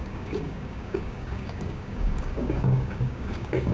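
Close-up eating sounds: fingers working sauce-soaked rice and lifting it to the mouth, with small wet clicks and smacks. A louder knock with a low thud comes near three seconds in.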